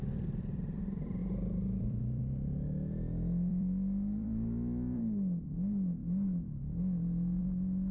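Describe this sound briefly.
Bajaj Pulsar NS200 single-cylinder engine with an exhaust that gives an inline-four-like sound.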